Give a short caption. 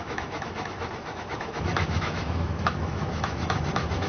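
Ripe tomato being grated by hand on a flat stainless-steel grater.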